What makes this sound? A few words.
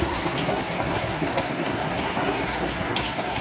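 rain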